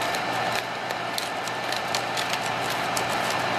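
Steady whir of the Elmo 35-FT(A) sound filmstrip projector's cooling fan, with faint scattered ticks as the 35mm filmstrip is slid out of its slot by hand.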